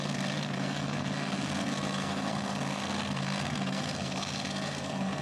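Supercharged engine of a super modified 4x4 pulling truck idling steadily at the line.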